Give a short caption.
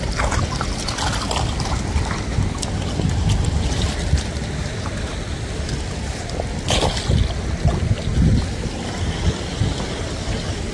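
Shallow stream water running over stones, with a steady low rumble and scattered clicks and rustles.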